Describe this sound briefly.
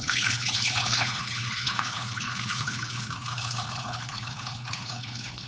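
Just-boiled water poured from an electric kettle into a stainless steel pot.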